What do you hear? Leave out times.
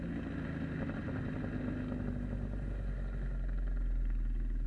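Outboard jet motor of an inflatable boat running under way, with water rushing along the hull.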